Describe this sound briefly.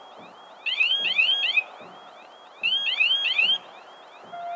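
Railway level crossing warning sounder.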